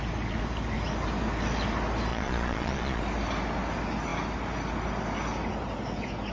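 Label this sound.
ambient noise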